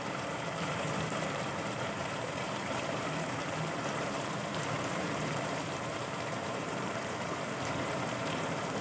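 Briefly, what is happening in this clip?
Papaya and chicken in coconut milk simmering in an aluminium pot over a gas burner.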